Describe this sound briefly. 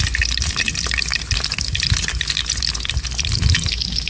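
Dal pakora batter deep-frying in a kadai of hot oil: a steady sizzle full of fine crackling as more pieces are dropped in by hand.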